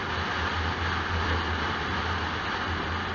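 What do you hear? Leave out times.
Steady engine and tyre noise inside a car cruising at motorway speed: an even rush of road noise over a constant low hum, with no change in pace.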